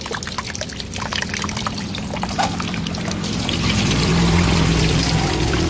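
Water running from a tap into a plastic basin while hands splash and swish skinned frog meat in it; the running water grows louder about four seconds in.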